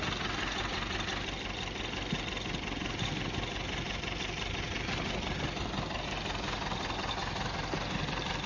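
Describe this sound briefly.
Farm tractor engine running steadily under load, driving a PTO water pump that is flooding a cranberry bog.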